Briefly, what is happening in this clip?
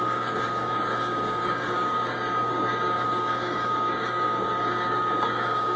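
Omega J8006 slow single-auger masticating juicer running while juicing spinach: a steady motor hum with a constant high whine.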